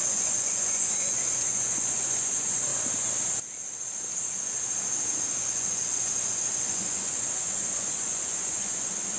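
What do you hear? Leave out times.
Steady high-pitched insect chorus droning without a break in the vegetation.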